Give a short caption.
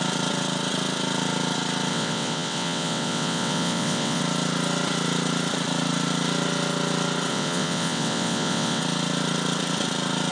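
Muck-Truck motorised wheelbarrow's small engine running steadily.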